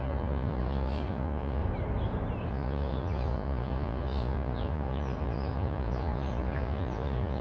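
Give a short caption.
Steady low rumble of waterfront ambience, with frequent short bird calls throughout.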